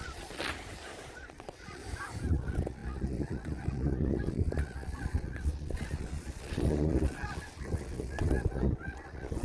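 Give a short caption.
A large flock of snow geese calling in flight overhead: many birds at once in a continuous, overlapping high-pitched chatter of calls. Gusts of wind noise come and go underneath.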